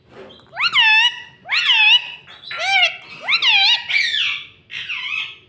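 Indian ringneck (rose-ringed) parakeet calling: a series of about six sharp, rising-then-falling calls roughly a second apart, the last couple rougher and harsher.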